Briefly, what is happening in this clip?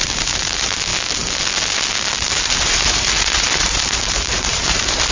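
Record surface noise between songs.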